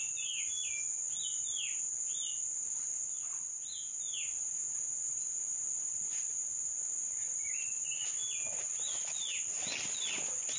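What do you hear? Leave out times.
Tropical forest ambience.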